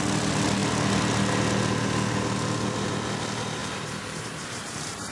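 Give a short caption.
Ultralight aircraft's four-stroke 992cc Generac industrial engine driving a large pusher-free propeller at full power, growing louder as the aircraft takes off and flies past close by, with a whooshing sweep that falls in pitch as it passes.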